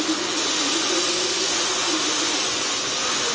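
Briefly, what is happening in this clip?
MIG welding arc hissing steadily, with a low wavering hum beneath it.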